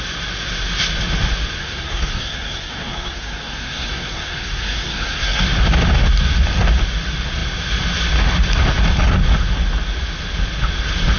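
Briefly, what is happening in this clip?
Strong, gusty wind ahead of an approaching hurricane buffeting the microphone over a steady hiss of rain.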